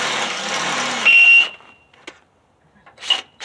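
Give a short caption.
Electric drill boring out half-inch factory rivets on a rear-axle spring hanger with a larger bit. It runs in several long stretches, broken by short stuttering bursts and pauses.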